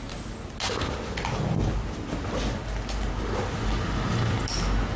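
A few sharp clicks and taps, one about a second in and a louder one near the end, with faint shuffling between them.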